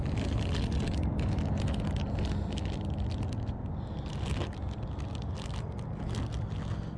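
Plastic zip-top bag being opened and handled close by, its plastic crinkling in many quick, irregular crackles.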